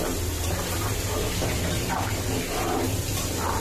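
Thick paneer masala gravy bubbling in a kadai while a steel spatula stirs it: a steady hiss with a few soft wet plops and scrapes.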